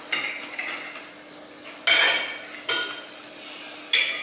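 Knives and forks clinking and scraping on ceramic dinner plates as food is cut, about five sharp ringing clinks, the loudest about two seconds in.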